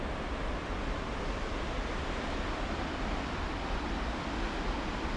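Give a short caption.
Målselvfossen waterfall: a large volume of river water pouring over the falls in a steady, unbroken rush.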